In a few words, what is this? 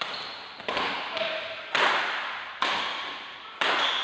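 badminton racket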